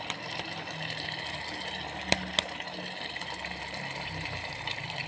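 Chilli sambal simmering in an electric multi-function pot, a steady low bubbling, with two sharp taps about two seconds in as an egg is cracked against the pot.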